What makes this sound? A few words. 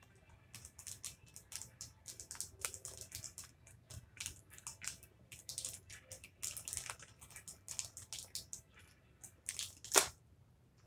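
plastic wrapper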